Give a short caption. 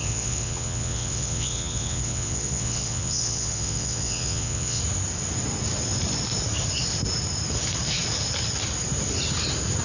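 Steady high-pitched insect chorus droning without a break.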